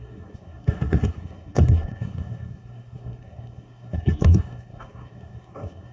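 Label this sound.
keyboard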